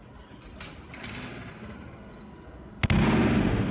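A gymnast landing a high-bar dismount on a landing mat: one sudden loud thud about three seconds in, with the sound of the mat fading over the following second. A few faint knocks come before it.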